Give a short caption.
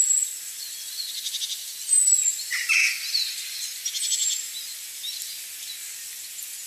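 Small birds calling faintly.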